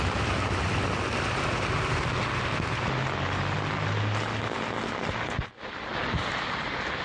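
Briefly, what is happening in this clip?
Heavy rain pouring onto floodwater.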